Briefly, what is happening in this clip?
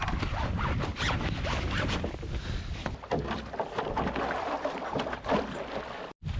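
Wind buffeting the microphone over the splash and slosh of water around a stand-up paddle board and its paddle.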